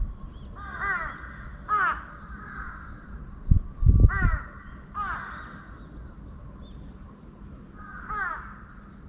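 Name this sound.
crow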